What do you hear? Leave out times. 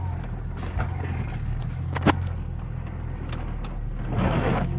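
Off-road vehicle's engine running steadily at low revs, heard from inside the cab as it crawls over a rough track.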